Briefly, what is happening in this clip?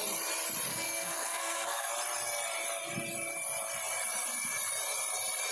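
Quadcopter's four electric motors and propellers humming steadily in a hover, with several fixed pitches layered together.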